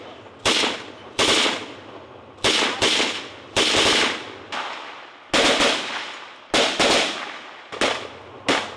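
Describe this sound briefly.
Gunfire in combat: a long series of loud, sharp reports with echoing tails.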